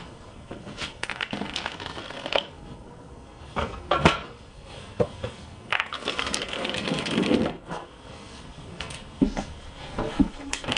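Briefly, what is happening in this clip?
Spray-foam gun sealing gaps in wall framing: scattered clicks and knocks of the gun and handling, with stretches of hiss as foam is dispensed.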